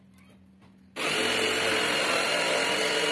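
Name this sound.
jigsaw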